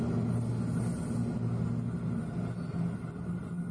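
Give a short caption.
Empty iron ore wagons rolling along the rails, a steady low hum and rumble of wheels on track.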